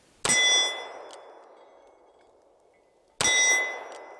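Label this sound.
revolver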